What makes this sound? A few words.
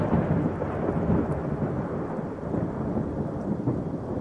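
thunder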